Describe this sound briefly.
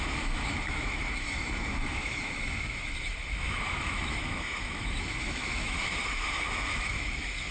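Wind buffeting the microphone and shallow water washing around the wading angler: a steady rushing noise with a low rumble and a few small knocks.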